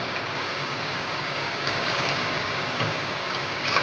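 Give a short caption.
A steel spoon stirring thick custard sharbat in steel bowls: faint wet stirring.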